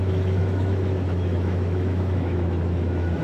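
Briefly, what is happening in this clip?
Bulldozer's diesel engine running under load, a steady deep drone that dips briefly a few times.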